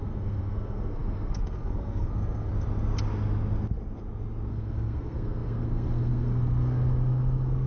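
Pickup truck engine and road noise heard from inside the cab while driving. The engine note dips briefly about three and a half seconds in, then climbs slowly in pitch as the truck speeds up; two light clicks sound in the first half.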